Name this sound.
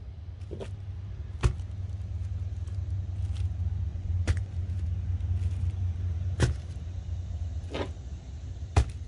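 knocks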